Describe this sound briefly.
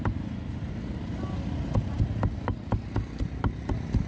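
Meat cleaver chopping grilled pig head and pork on a chopping block.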